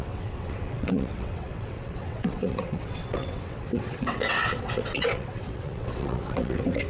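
Whole small cucumbers knocking and bumping against clear plastic jars as they are packed in by hand: a scatter of light knocks and taps, the sharpest about a second in, with a brief scraping rustle around the middle.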